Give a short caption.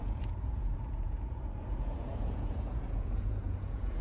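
Steady low rumble of a car driving, engine and road noise without any sharp events.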